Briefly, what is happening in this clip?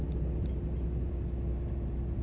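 Cabin sound of a Cummins turbo-diesel pickup driving on a gravel road: a steady low rumble of engine and tyres, with many small clicks and rattles from the gravel.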